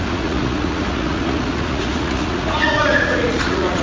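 Table tennis ball clicking off paddles and the table during a rally, a few sharp clicks spread out in time over a steady room hum. A voice sounds briefly in the background about three seconds in.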